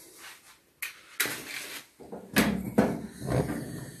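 A match struck against a matchbox to light a gas stove burner, heard as a brief scratching burst about one and a half seconds in, among a few short knocks and handling sounds.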